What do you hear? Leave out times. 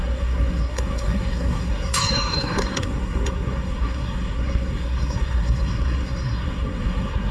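Ford E150 van's engine running steadily, a low rumble heard from inside the cab.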